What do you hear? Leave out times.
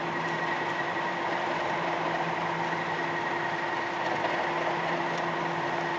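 Class 37 diesel-electric locomotive moving slowly, its English Electric V12 engine running with a steady note.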